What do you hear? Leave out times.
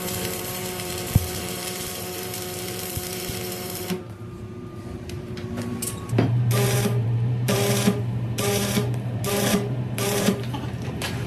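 Electric arc welding on a truck's rear axle housing, where the spindle joins it.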